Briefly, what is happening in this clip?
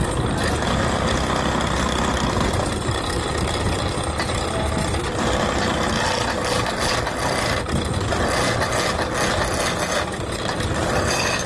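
Wood lathe running as a handheld turning tool cuts into a spinning wooden block, a continuous rough scraping of the cut with irregular knocks.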